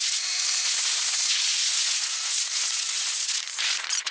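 Steady hiss of air rushing past the microphone on a moving open golf cart, with no engine sound picked up over it. It cuts off suddenly near the end.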